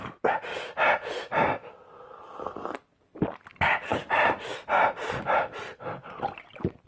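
A man panting and gasping in quick, noisy breaths and pained vocal noises, a reaction to the burning heat of the Paqui One Chip Challenge chip he has just eaten. The breaths come in fast bursts, with a short break about three seconds in.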